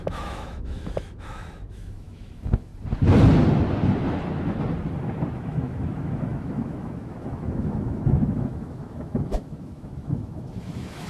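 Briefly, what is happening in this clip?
Thunderstorm.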